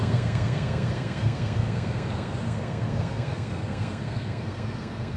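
Freight train's last intermodal container cars rolling past on the rails, a steady rumble of wheels on track that slowly fades as the end of the train moves away.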